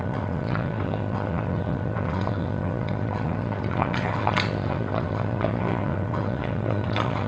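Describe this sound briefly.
A person chewing lemon wedges: scattered small wet mouth clicks and smacks over a steady low hum.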